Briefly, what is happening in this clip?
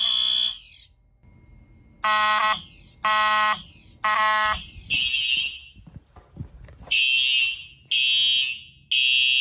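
Fire alarm horns sounding in a temporal three pattern: three loud blasts, a pause.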